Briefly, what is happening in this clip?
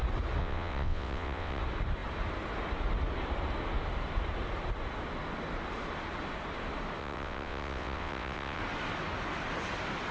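Steady rumbling roar of a large vehicle.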